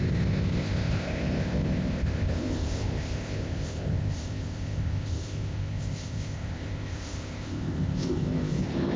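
An engine running steadily, its pitch rising slowly near the end.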